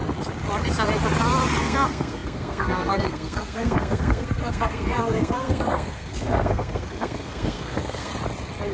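A motorcycle riding along a road, its engine running under a rumble of wind on the microphone, with people's voices talking loudly over it in bursts.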